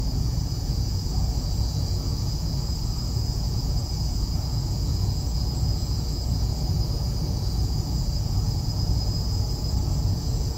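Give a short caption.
Steady background noise.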